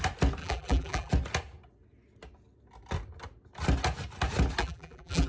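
Upright push-down mandoline vegetable chopper being pumped by its plunger, about three sharp clacks a second, as onion quarters are forced through the blade. The strokes break off for about a second, about one and a half seconds in, then resume at the same pace.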